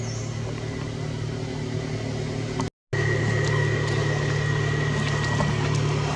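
A steady low mechanical hum, like a motor running, with a thin steady high whine. It breaks off for a split second about three seconds in, then carries on.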